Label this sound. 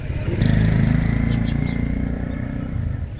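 engine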